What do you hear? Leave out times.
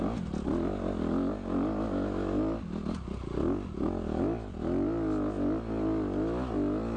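Honda dirt bike engine revving up and dropping back again and again under hard throttle while climbing a steep, rough hill.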